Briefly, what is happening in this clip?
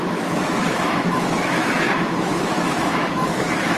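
Direct-to-garment printer printing onto a shirt.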